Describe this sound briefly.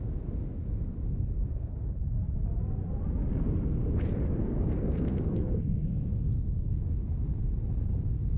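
Wind from the flight rushing over the camera's microphone on a paraglider pilot: a loud, steady low rumble.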